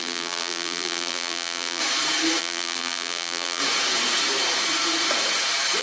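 Steady hiss with faint, muffled voices murmuring underneath.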